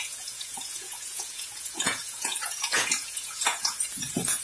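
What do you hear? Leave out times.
Mutton chops frying in spiced oil in a pan: light scattered crackling.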